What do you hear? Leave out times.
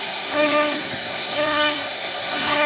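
CNC router spindle whining at one fixed pitch while its cutter carves grooves into a wooden panel; the whine swells and fades in quick repeated pulses as the bit works through the ridged pattern, over a steady hiss from the cut.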